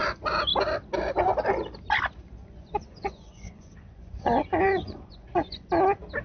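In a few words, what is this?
chicken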